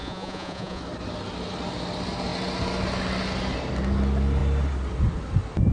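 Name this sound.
vehicle engine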